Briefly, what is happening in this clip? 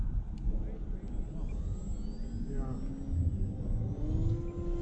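Model airplane motors whining overhead, their pitch sliding up and down as the planes pass.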